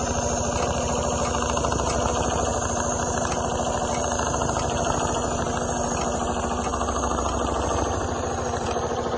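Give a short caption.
Richpeace CNC quilting sewing machine stitching through leather. After a few clicks.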